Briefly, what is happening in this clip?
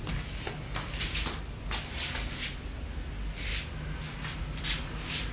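Handling noise from a handheld camera being carried through the rooms: rustles, small clicks and knocks over a low rumble.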